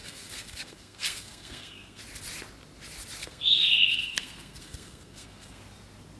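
Hands pulling and folding dragon's beard candy strands through cornstarch, with a few soft rustling swishes. About three and a half seconds in, a loud, short, high squeaky creak comes as the hand squeezes the strands in the packed cornstarch.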